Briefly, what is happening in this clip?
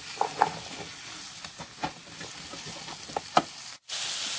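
Sliced carrots, potatoes and onion frying in a pan.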